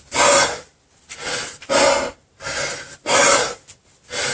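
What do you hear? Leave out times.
A man breathing hard and rhythmically from the strain of a long set of kettlebell snatches.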